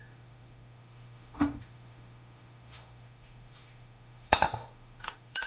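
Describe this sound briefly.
Dishes and utensils clinking and knocking on a granite countertop: a metal spoon in a ceramic bowl and a glass mixing bowl being handled.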